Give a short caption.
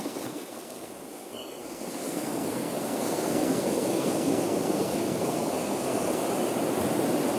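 Ocean surf.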